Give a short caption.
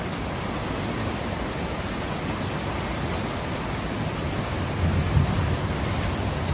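Steady rain falling on a corrugated roof, a dense, even hiss.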